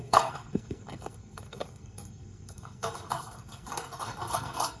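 Irregular crackles and sharp pops from a sand mold just filled with molten cast iron, stopping suddenly near the end.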